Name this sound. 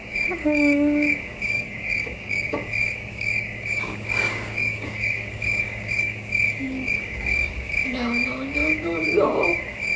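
cricket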